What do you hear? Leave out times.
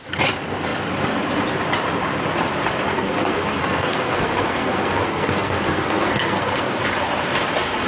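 Bachmann OO gauge model goods train hauled by an SR N class locomotive running past on the track: a steady rumble of wagon wheels on the rails with scattered small clicks.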